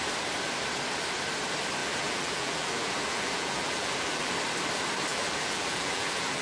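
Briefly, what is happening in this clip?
Heavy tropical rain pouring steadily onto paving stones and broad leaves, a constant dense hiss.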